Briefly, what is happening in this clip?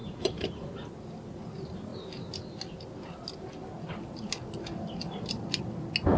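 Small sharp metallic clicks and ticks from the steel T-handle and threaded screw of a small restored watchmaker's vise being fitted and turned by hand.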